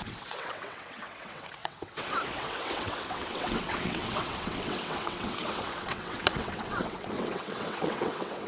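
Small waves lapping on a sandy shore, with wind buffeting the microphone and a few sharp clicks.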